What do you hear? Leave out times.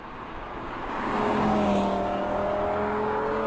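A sports car's engine and exhaust approaching under acceleration, its note climbing slowly and getting louder.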